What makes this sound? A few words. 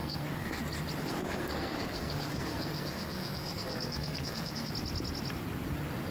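animal trill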